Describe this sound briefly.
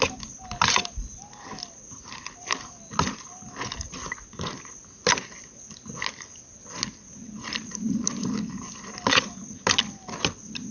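Metal spatula clinking and tapping against a kadhai as paneer cubes are turned and fried in hot oil.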